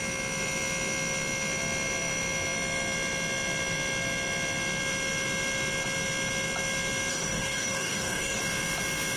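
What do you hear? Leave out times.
Ultrasonic cleaning tank running with its small liquid-circulation pump: a steady electric hum and whine made of several high tones.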